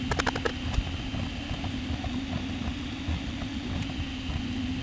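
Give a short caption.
Prusa MK4 3D printer running a print: a steady hum from its fans with a fast, even patter from the stepper motors moving the print head.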